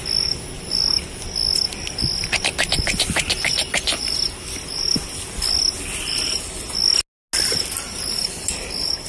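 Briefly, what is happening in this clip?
Insect chirping outdoors.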